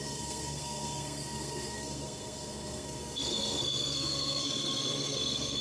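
Handheld 120 W car vacuum cleaner motor running with a steady whine. About three and a half seconds in it gets louder and a higher-pitched whine comes in.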